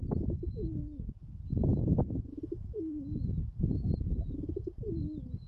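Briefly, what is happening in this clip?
Pigeons cooing: several low rising-and-falling coos over a rough, uneven rustling noise, with a small bird chirping in short high notes throughout.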